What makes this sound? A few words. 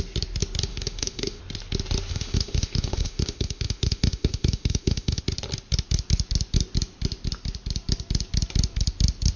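tapping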